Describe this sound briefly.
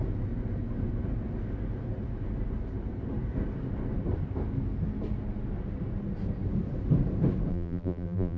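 Inside a BREL Class 319 electric multiple unit on the move: wheels rumbling on the rails under a steady hum from the GTO-thyristor-controlled DC traction equipment.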